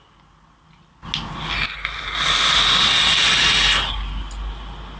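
Direct-lung hit on a rebuildable dripping atomiser (We Out Here Doe RDA on a Tuglyfe parallel box mod, a low build of around 0.13 ohm). A click about a second in, then a hiss of air drawn through the firing coil that builds for about three seconds and eases off.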